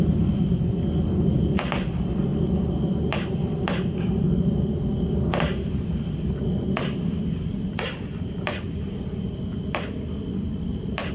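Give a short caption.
Outdoor night ambience.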